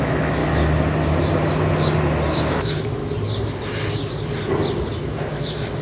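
A bird chirping, short falling notes about twice a second, over a steady low hum that eases a little about two and a half seconds in.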